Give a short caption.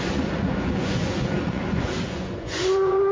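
German class 52 steam locomotive 52 8134 working under steam.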